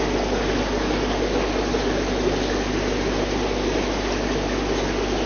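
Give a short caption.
Aquarium water circulation: a steady rush of running water with a low pump hum underneath.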